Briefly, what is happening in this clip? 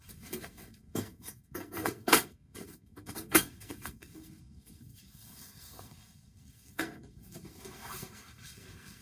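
Folding sheet-metal camp oven being unfolded and its panels and racks handled: irregular metallic clicks and clanks.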